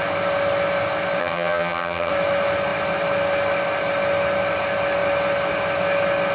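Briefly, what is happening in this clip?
Stanko 1A616 lathe running with the spindle turning: a steady whine over dense machine noise.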